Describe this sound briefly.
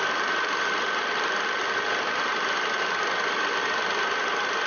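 Steady mechanical running and clatter of a film projector, with a constant high whine.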